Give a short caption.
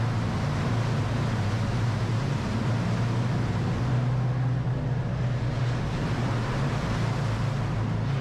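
Kawasaki Teryx side-by-side's V-twin engine running steadily while driven, with tyres throwing water and mud on a wet rock tunnel floor.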